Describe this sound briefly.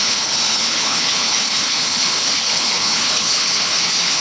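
Band saw running steadily as it rips lengthwise through a long, weathered wooden beam, with a constant high hiss of the blade cutting.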